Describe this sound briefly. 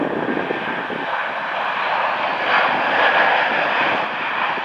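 Jet airliner engines running at high power as the aircraft rolls along the runway.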